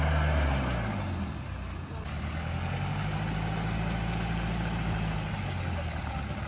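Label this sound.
car engine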